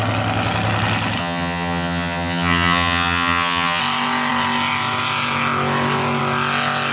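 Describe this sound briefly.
Engines of lifted Ford mud trucks running at high revs as they drive through a mud pit.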